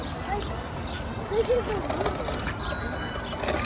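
Outdoor ambience of a busy city park: a steady low rumble with faint distant voices rising and falling in the background.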